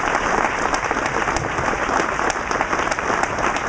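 Audience applauding: many people clapping at a steady level.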